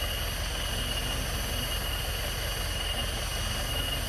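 Engine of a modified 1980s Hardtop jeep running with a steady low rumble.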